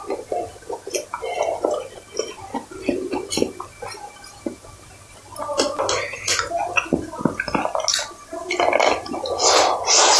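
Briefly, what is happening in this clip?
Close-miked chewing of Chinese bhel, crispy fried noodles eaten by hand, with many irregular sharp crackles and short mouth sounds.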